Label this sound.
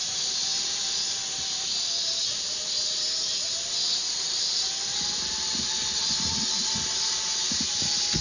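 cicadas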